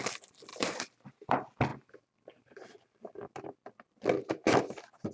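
Trading cards and their foil pack wrappers being handled: irregular rustles, crinkles and small clicks, with one sharp click about a second in and a louder run of rustling around three and a half to four and a half seconds in.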